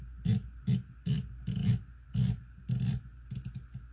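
Elevation turret of a Vortex Venom 5-25x56 rifle scope being turned by hand in quick bursts, each burst a run of detent clicks mixed with fingers rubbing the knurled cap. There are about seven bursts half a second apart, then a few single clicks near the end.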